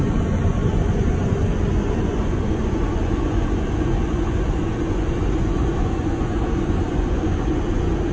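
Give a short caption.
Steady jet airliner cabin noise aboard a Boeing 787-8: engine and airflow rush with a faint steady tone.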